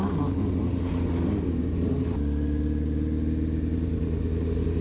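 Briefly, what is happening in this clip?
Inline-four sport bike engine heard from on board.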